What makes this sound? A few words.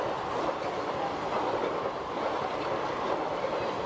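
passing train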